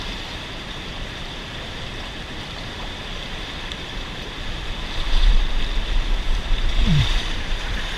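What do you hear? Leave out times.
Fast river water rushing past the boat, a steady hiss.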